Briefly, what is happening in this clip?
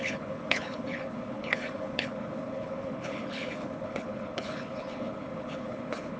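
A spoon stirring and scraping in a metal frying pan of simmering meat and chopped tomatoes.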